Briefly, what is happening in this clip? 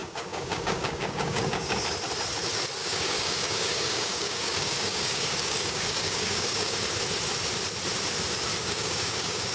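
Hard white wheat pouring from a grain cart's unloading auger into a steel trailer: a steady rushing hiss over a running tractor engine.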